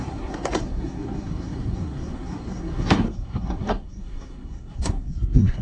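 Sharp metal clinks of stainless steel camp cups, tongs and a folding coffee dripper being handled and set down, a few scattered knocks over a steady low rumble.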